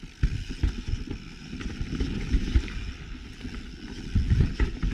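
Mountain bike riding over a rough, technical trail: tyres rumbling over rock and roots, with irregular knocks and rattles from the bike.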